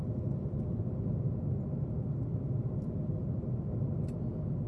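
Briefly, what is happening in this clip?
Steady low rumble of a jet airliner's cabin in cruise flight, engine and airflow noise.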